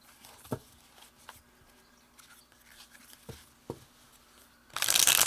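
A thick tarot card deck riffle shuffled by hand. A few light clicks come as the cards are handled, then near the end a loud riffle of almost a second as the two halves fall together: a really nice riffle shuffle.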